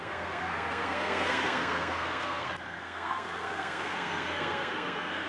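Publicity-caravan floats and vans driving past close by, a steady engine and road noise with a low hum. The sound changes abruptly about two and a half seconds in.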